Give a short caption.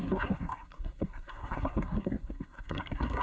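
Seawater sloshing and splashing around a waterproof action camera held at the surface as a person wades out chest- to neck-deep through surf, with muffled gurgles, thumps and irregular splashes.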